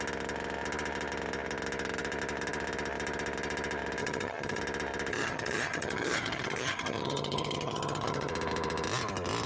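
Two-stroke gas engine of a Losi DBXL 2.0 1/5-scale RC buggy idling steadily, then blipped three times about halfway through, and revved hard near the end as the buggy takes off.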